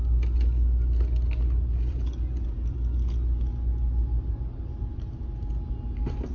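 A steady low rumble with scattered sharp clicks and light clinks, from packaged pet leashes and collars being handled on their display hooks.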